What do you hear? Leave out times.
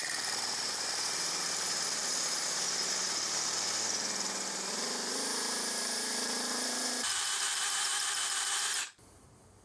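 Cordless drill boring into the steel snout of a 283 small-block Chevy crankshaft through a drill-guide fixture, the bit oiled with light machine oil.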